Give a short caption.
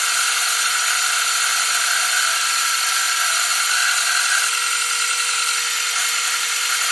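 Small metal lathe running, its chuck spinning a metal workpiece while the tool bit turns it down to size.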